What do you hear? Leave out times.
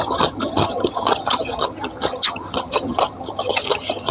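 Eating sounds of a mouthful of rice and chicken curry: wet chewing and lip smacks, with fingers squishing rice and curry together on the plate. They come as many irregular short clicks and smacks.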